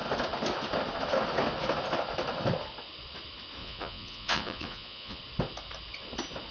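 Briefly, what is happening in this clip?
Hand tools and engine parts being handled: scattered sharp clicks and knocks.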